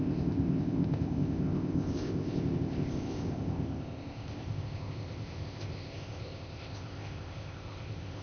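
Steady low rumble and hum of a grocery store's produce aisle, with a steady droning tone that stops about three and a half seconds in, after which it is quieter.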